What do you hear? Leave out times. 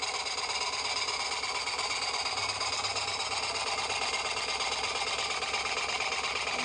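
Märklin 16051 live-steam model engine running fast and steady, its exhaust steam chuffing rapidly and evenly through a brass chuff pot, over a constant hiss.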